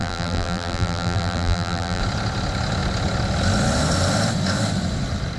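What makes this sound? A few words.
diesel engine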